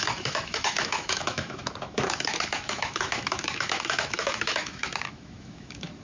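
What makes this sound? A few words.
ink bottles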